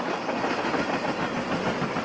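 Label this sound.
freight train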